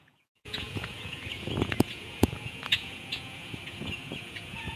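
Silence for about half a second, then faint marsh ambience: a steady high insect drone, with a few sharp clicks about half a second apart near the middle.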